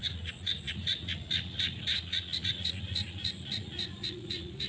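Frogs calling in a flooded field: a rapid run of short, sharp, high calls, about five a second, loudest a second or two in and easing off near the end, over a steady low hum.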